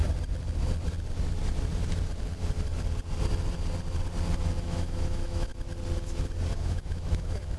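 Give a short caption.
Small skydiving aircraft's engine and propeller, heard from inside the cabin in climb: a loud, steady, deep drone that does not let up.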